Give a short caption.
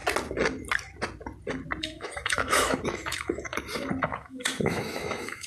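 Fingers mashing and mixing rice with boiled masoor dal on a paper plate, giving wet squishing sounds, mixed with close-up chewing and lip smacks.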